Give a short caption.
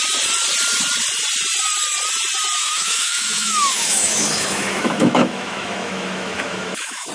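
Corded angle grinder grinding along the fiberglass edge of a boat transom, its motor whine wavering in pitch as it bears on the work.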